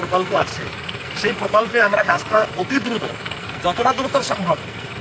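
A man talking inside a car cabin, with the car's engine idling as a steady low hum underneath.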